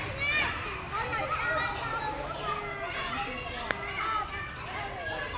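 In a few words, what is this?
children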